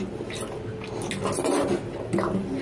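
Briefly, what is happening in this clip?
Wet squelching and soft clicks of fingers mixing boiled rice with runny mung dal and mashed potato on a plate.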